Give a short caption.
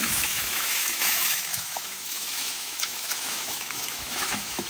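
Young African elephant browsing on a leafy bush at close range: leaves rustling and tearing as it feeds, with a few sharp twig snaps.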